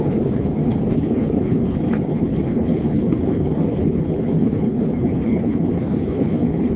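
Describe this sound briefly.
Steady low engine and airflow noise inside the cabin of an Airbus A320 climbing after takeoff, heard from a window seat over the wing.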